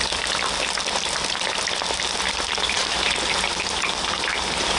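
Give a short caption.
Ground chicken patties shallow-frying in hot oil in a skillet: a steady sizzle full of dense, fine crackling pops.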